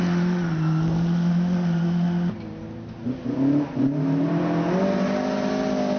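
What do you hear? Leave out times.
Rally car engines at full throttle as the cars pass one after another on a tarmac stage. The engine note climbs and drops again and again with each gear change and lift off the throttle, and quietens briefly between cars.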